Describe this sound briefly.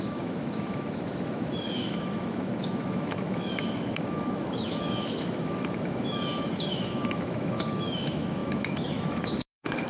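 Outdoor woodland ambience: a steady background hiss with many short, scattered bird chirps.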